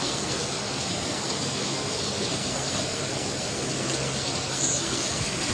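Steady, even outdoor background hiss, with two faint short high chirps near the end.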